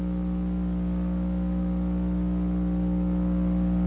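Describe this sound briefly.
Steady electrical mains hum, several low tones sounding together, slowly growing louder.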